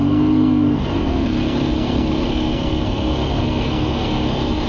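Dirt bike engine running under throttle while riding. It holds a steady pitch for the first second, then eases slightly lower and runs evenly at part throttle.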